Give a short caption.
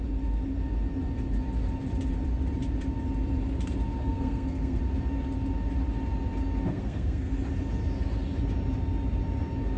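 Airbus A320neo cabin noise: a steady low rumble of the engines and airflow.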